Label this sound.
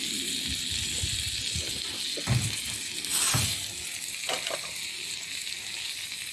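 frying pan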